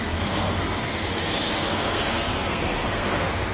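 Steady low rumble with hiss over it and a low hum underneath.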